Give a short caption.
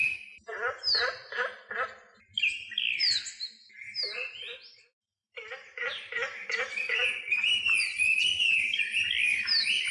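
Recorded birdsong from several birds chirping and trilling, with quick falling whistles.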